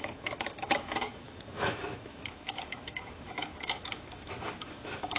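Light metallic clicks and rubbing of steel gears and a brass synchronizer ring being turned and seated on a T5 five-speed transmission's main shaft, the ring's slots catching on the synchronizer keys.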